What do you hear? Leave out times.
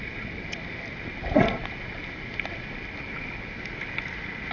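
Underwater ambience heard through a GoPro's waterproof housing.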